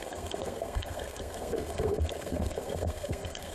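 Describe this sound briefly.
Underwater water noise picked up by a submerged camera: a steady muffled wash with bubbling and many faint clicks.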